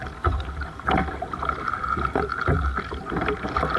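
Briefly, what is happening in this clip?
Paddling a Seabird Discovery sea kayak: irregular splashes of paddle blades in the water and water slapping against the hull.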